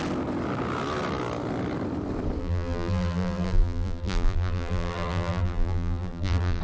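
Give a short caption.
Onboard sound of rally vehicles driving hard on a dirt road: an engine running under heavy wind and road noise.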